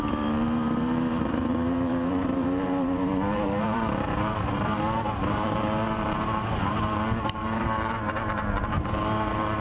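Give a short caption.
Motorcycle engine running under way, its revs rising and falling slowly and repeatedly through the gears.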